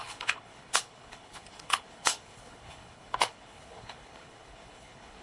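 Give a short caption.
Irregular small clicks and taps of hard plastic as a DJI Osmo Action 3 action camera and its battery case are handled, set down and lifted out of the box tray, about nine in all.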